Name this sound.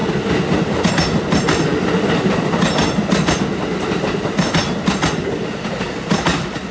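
subway train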